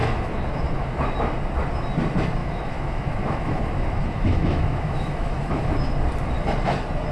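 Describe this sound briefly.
Train running along a branch line, heard from inside the carriage: a steady low rumble of wheels on the track.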